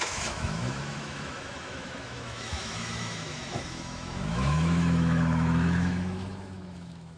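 Car engine revving: the revs climb and drop a few times, then a louder burst of acceleration about four and a half seconds in dies away.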